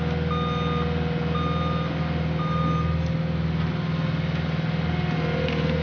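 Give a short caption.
Cat 259D compact track loader's diesel engine running steadily.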